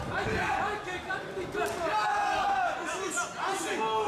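Ringside crowd and cornermen shouting and cheering during a kickboxing bout, several voices calling over one another.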